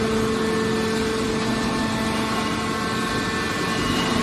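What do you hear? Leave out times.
Hydraulic scrap-metal baler's power unit running, a steady mechanical hum of constant pitch.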